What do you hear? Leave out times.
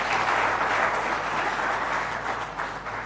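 Audience in a large hall applauding.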